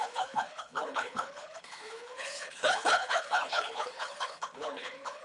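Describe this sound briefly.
A security alarm sounding in repeated rising sweeps, with people snickering and laughing over it.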